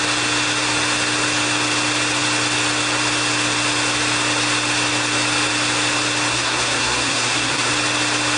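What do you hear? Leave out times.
Hair dryer running steadily.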